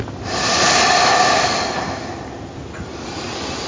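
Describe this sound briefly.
A person's slow, deep breathing close to the microphone.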